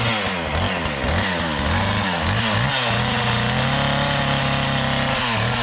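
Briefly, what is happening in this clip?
Gas chainsaw cutting into a large pine log. Its engine runs at high speed in long steady stretches, with the pitch falling and climbing back up several times.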